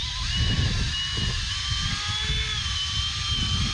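Cordless drill with a 12-inch aircraft drill bit boring through a wooden boat hull, its motor whining steadily under load, the pitch wavering slightly.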